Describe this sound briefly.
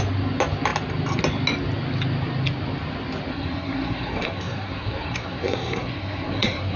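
Metal spoon and fork clinking and scraping against a ceramic plate and bowl during a meal, in scattered sharp taps.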